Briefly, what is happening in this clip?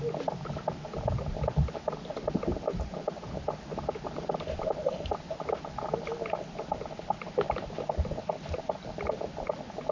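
Underwater sound of a fish pond, picked up by a submerged camera.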